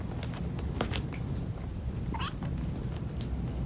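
Kittens mewing faintly: a short cry right at the start and another brief rising one about two and a half seconds in, with a few soft clicks between them.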